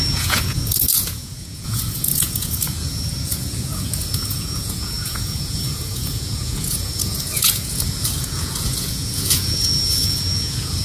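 Dry wood snapping and crackling: a few sharp snaps, the loudest about a second in and fainter ones later, over a quiet background with a faint steady high tone.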